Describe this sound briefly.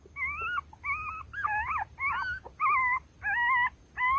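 Young puppies whimpering and squealing in their den.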